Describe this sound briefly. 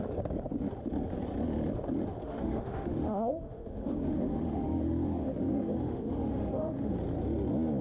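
Off-road motorcycle engine heard from the rider's helmet camera while riding a rough, rocky trail. The revs repeatedly rise and fall as the throttle opens and closes, with a few brief lulls when it is shut off.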